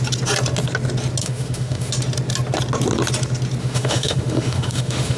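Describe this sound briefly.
Small irregular clicks and scratches of a screwdriver and fingers working wires into the terminal screws of a plastic System Sensor smoke detector base, over a steady low hum.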